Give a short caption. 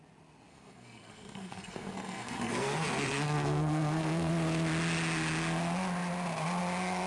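Rally car engine at full throttle, approaching and passing close. The engine note rises as the car nears.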